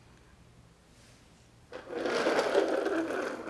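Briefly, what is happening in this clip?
Plastic My Little Pony toy figure and toy car being handled on a wooden floor: scattered small clicks, taps and scrapes.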